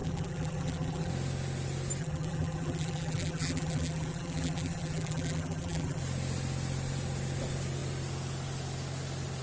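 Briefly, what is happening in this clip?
John Deere 5045 tractor's three-cylinder diesel engine running steadily under load while working in paddy-field mud.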